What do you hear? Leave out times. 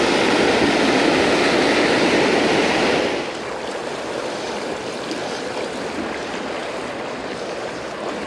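Loud, steady rush of river rapids.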